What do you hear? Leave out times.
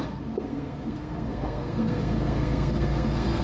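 Runs of quick, sharp metal taps as a hammer works out a dent in an auto-rickshaw's sheet-steel rear body panel.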